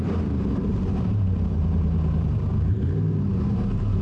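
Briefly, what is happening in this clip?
2007 Dodge Ram 1500's 4.7-litre V8 running through a Flowmaster 50 Delta Flow muffler, heard at the tailpipe. It idles steadily.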